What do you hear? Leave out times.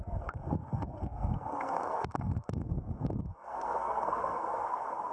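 Creek water gurgling and splashing around a camera held at the water among the stream rocks, with uneven surges and a few knocks of handling.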